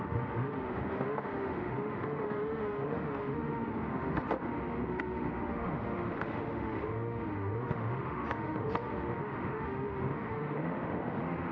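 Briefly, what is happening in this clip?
Snowmobile engine running at speed, its pitch wavering up and down with the throttle, with a few sharp clicks scattered through.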